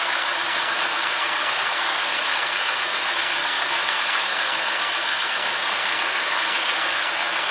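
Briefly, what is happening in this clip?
A 2012 Chevy Equinox's four-cylinder direct-injection Ecotec engine idling, an even, unchanging running noise with a faint steady hum.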